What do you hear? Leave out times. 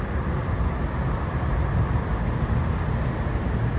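Steady road traffic noise with wind rumbling on the microphone.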